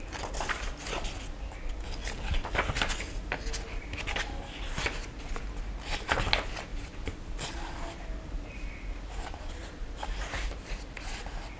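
Paper rustling and crackling as a paperback book is handled and its pages turned: irregular soft rustles and crinkles, over a steady low hum.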